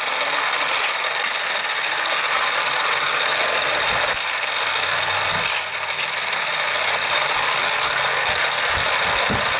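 A small motor whirring steadily, with a few sharp clicks about half a second in and near the middle, and some low knocks towards the end.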